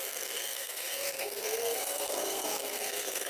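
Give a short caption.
Electric drill spinning a sanding mandrel against carved wood, a steady high whine with grinding hiss.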